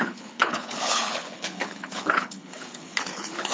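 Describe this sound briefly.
Irregular metal clinks, knocks and scraping of shovels working wet mortar against a metal pan.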